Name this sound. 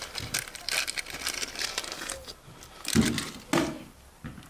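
plastic bag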